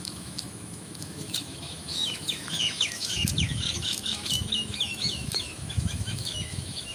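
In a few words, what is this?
birds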